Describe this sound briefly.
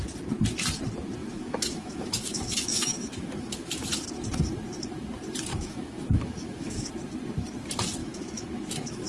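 A cat leaping and batting at a dangling toy mouse: irregular scrabbling taps and scrapes of paws and claws on a carpeted cat tree.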